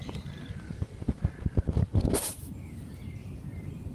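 Phone-handling and grass-rustling noise: a run of soft knocks building to a short loud rush of noise a little past halfway through. A bird chirps faintly at the start.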